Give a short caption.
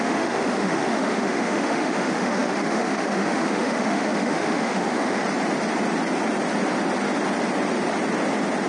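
Steady, even rushing noise with no low rumble and no changes, like fast-flowing water.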